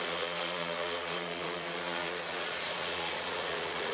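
A pack of four speedway bikes, 500 cc single-cylinder methanol-fuelled engines, running flat out in a race, making a loud, steady engine drone whose pitch wavers slightly as the riders work the throttles.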